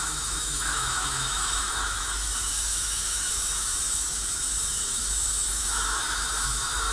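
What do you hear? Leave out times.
Ultrasonic dental scaler with its water spray and the dental suction running during a teeth cleaning.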